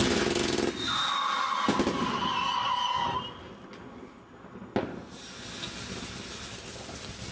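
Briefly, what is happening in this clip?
Fireworks.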